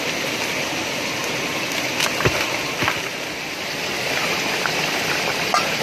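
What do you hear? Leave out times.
A kitten pawing and clawing at a plastic-wrapped spool of raffia string inside a basin: scattered light taps and crinkles.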